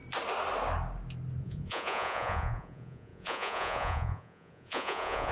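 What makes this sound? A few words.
pistol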